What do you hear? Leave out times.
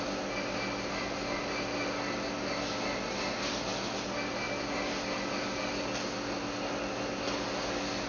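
Steady mechanical rumble with a constant low hum of several fixed tones and a few faint clicks.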